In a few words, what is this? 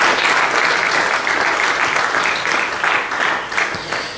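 applause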